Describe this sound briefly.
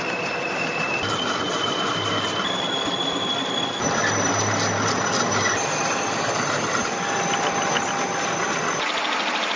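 Steel being machined as gear teeth are cut into a large blank on a lathe: a steady high whine of the cutting tool over a grinding metal-cutting noise.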